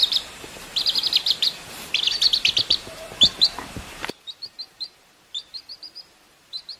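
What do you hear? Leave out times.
Baby chick peeping: quick runs of short, high cheeps in clusters of several, with pauses between the runs.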